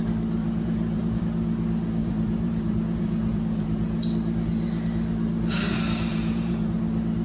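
Steady low hum of room tone, with a brief soft rustle about six seconds in.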